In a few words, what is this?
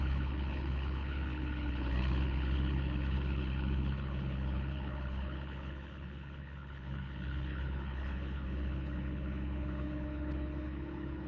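motor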